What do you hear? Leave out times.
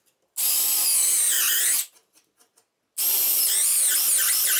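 Parkside Performance 12V brushless cordless drill boring a series of holes into wood.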